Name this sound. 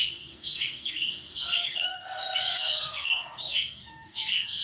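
animal calls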